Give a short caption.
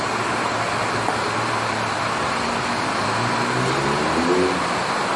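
Steady street background noise, an even hiss.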